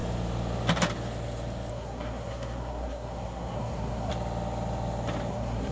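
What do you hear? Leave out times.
Kubota U35-4 mini excavator's diesel engine running steadily as its bucket digs into wet, muddy soil. A few sharp knocks come through.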